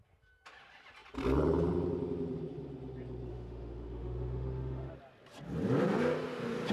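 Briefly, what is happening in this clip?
Car engines revved hard through their exhausts, the pitch sweeping up and falling back again and again. First comes a hatchback with a single centre exhaust.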